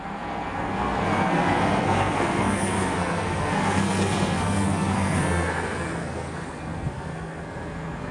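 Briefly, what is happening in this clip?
EMR Connect Class 360 Desiro electric multiple unit pulling away from the platform, its traction motors giving a whine that rises in pitch as it speeds up, with a few clicks of wheels over rail joints.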